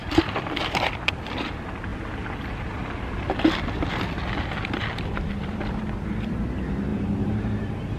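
Hands rummaging through a handbag, small items rustling and clicking against each other. About halfway through, a car engine's steady low hum comes in and runs on.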